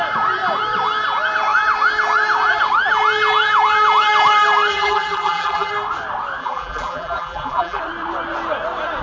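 Fire engine siren on a rapid yelp, sweeping up and down several times a second. It is loudest about two thirds of the way through, then grows fainter and blurred.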